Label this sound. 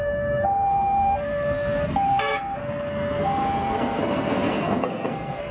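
level crossing alarm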